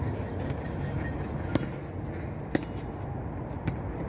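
A basketball bouncing on a concrete court: three sharp knocks about a second apart, over a steady low rumble.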